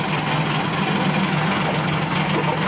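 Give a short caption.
Truck engine running steadily under the load of a festival float.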